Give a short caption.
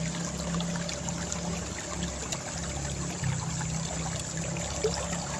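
Water flowing and trickling steadily along a small concrete-lined irrigation channel.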